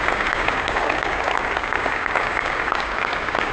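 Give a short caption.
Congregation applauding.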